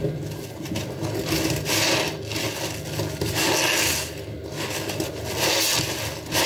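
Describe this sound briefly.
Soapy sponges loaded with a recycled cleaner mix of Comet powder, glitter, paint and seed beads, squeezed and wrung by hand.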